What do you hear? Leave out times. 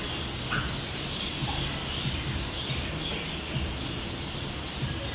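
Grappling on training mats: a steady din with scattered soft, low thumps.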